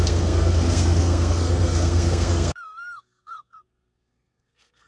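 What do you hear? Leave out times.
Steady loud low machine hum.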